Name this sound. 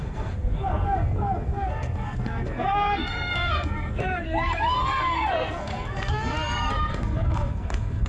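softball bat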